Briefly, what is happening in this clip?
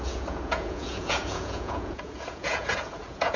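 A kitchen knife sawing through raw beef, trimming off fat, and scraping and knocking on a plastic cutting board.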